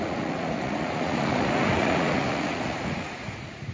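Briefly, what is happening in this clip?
Ocean surf.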